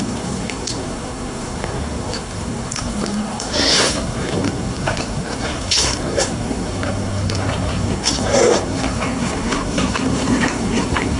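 Close-up eating sounds: instant noodles lifted on a metal fork, slurped and chewed. Scattered small clicks and taps, with a hissy slurp about four seconds in and a sharp click near six seconds.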